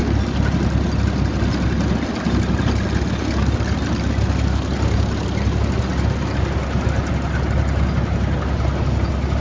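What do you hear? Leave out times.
Engine running steadily, driving an Allis-Chalmers Roto-Baler, a round baler.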